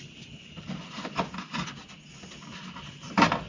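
Hand-held butane pencil torch burning with a steady hiss while heating heat-shrink tubing on a wire, with a few short handling knocks about three seconds in.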